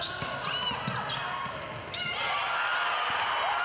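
Basketball dribbled on a hardwood court, with sneakers squeaking. A din of voices in the arena grows thicker about halfway through.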